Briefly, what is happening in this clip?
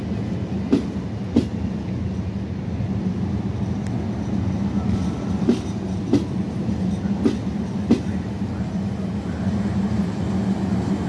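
Trenitalia Hitachi Rock double-deck electric train running past along the platform: a steady rumble and hum.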